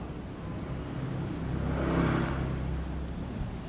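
A low engine hum passing by, swelling to its loudest about two seconds in and then fading, typical of a motor vehicle going past outside.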